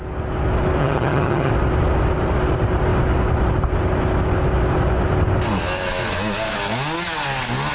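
A steady rumbling noise with a constant hum. About five and a half seconds in it changes to a chainsaw revving up and down repeatedly.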